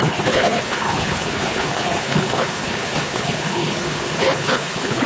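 A 7¼-inch gauge miniature steam railway train running, heard from aboard its passenger cars: a steady rumble and rattle of wheels on the track with scattered clicks.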